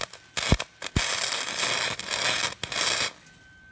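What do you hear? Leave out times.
Wire-feed welder arc crackling and sizzling as weld metal is built up on a broken-off exhaust manifold stud to form a nub.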